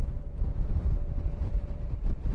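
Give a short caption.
Wind buffeting the microphone on a moving Honda Gold Wing motorcycle, with engine and road noise underneath and a faint steady whine.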